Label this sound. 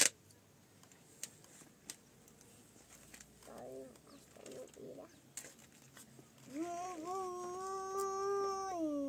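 adhesive tape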